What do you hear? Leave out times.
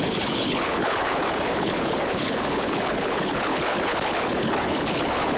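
Steady, loud wind buffeting the microphone in an open-top convertible moving at road speed.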